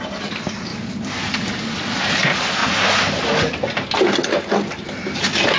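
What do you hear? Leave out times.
Wiring harness being fished by hand over the gas tank and a frame cross member: irregular scraping, rustling, clicks and light knocks as it rubs and catches against the underbody.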